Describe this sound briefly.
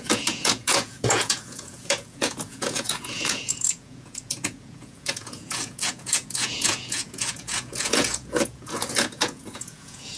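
Dell Studio 1535 laptop keyboard being pried out of its plastic bezel and lifted by hand: irregular clusters of sharp plastic clicks and snaps, with keys clattering as it is handled.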